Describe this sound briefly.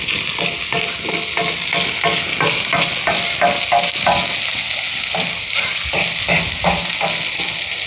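Meat, onions and diced potatoes sizzling steadily in a saj pan over wood embers, with a wooden spoon stirring and scraping through them.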